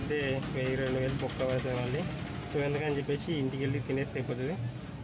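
A man talking in short phrases, with a steady low engine hum underneath.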